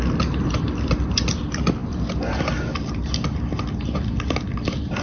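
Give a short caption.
A Doberman gnawing on a large bone.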